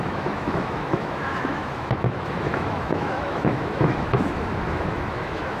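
Aerial fireworks shells bursting overhead: a string of sharp booms and pops, loudest a pair close together about two seconds in, followed by single bangs roughly every half to one second.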